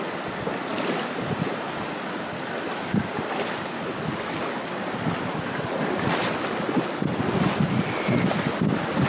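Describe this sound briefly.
Sea surf washing steadily in the shallows.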